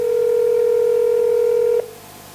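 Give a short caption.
North American telephone ringback tone heard through a smartphone's speakerphone.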